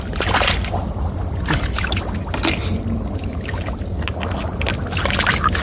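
Hands splashing and groping in shallow muddy water while picking up snails: irregular small splashes and wet sloshes.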